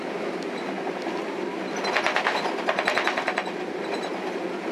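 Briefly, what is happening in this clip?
Cabin noise inside a Boeing 767-300 taxiing on the ground: a steady engine and airflow hum, with short rattles several times as the airliner rolls along the taxiway.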